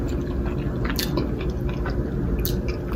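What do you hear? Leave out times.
A person chewing a mouthful of taco with an Impossible Burger filling: faint, with scattered small wet mouth clicks.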